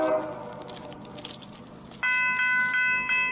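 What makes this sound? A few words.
crossing bell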